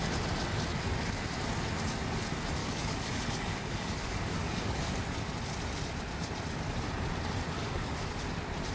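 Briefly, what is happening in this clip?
Amtrak passenger train rolling past, led by a GE P32AC-DM diesel locomotive: a steady rumble of locomotive and coaches, heard from inside a moving car and mixed with its road and wind noise.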